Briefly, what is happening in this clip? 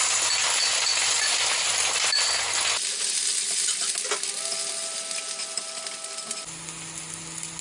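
Egg, greens and rice sizzling and crackling in oil in a frying pan, with taps and scrapes of a wooden spatula stirring.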